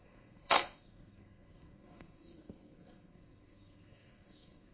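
A single sharp click about half a second in: a plastic Lego piston assembly set down on a stainless-steel kitchen scale. Faint handling rustles follow.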